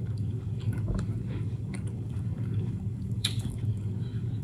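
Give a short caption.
Close-up chewing of red potatoes in sauce, with many small scattered mouth clicks over a steady low hum.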